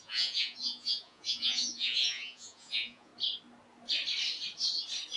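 Eurasian tree sparrows chirping: a rapid, irregular string of short, high chirps, in two busy stretches with a brief lull in the middle.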